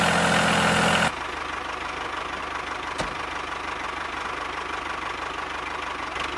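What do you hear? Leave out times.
Engine-like motor drone, running steadily.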